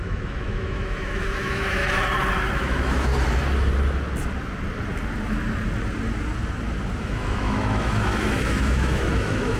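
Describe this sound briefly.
City street traffic: about five cars passing one after another, each swelling and fading, over a steady low rumble of traffic.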